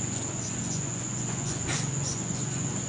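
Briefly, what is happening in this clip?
Crickets trilling steadily at a high pitch, with a few faint strokes of a marker writing on a whiteboard.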